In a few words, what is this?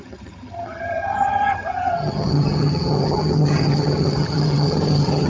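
bird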